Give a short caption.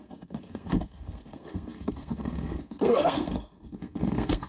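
Cardboard box handled and opened by hand.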